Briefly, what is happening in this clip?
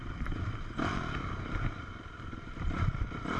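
Yamaha 426 dirt bike's four-stroke single-cylinder engine running under a working throttle, its pitch rising and falling, with a few sharp clattering knocks from the bike over bumps.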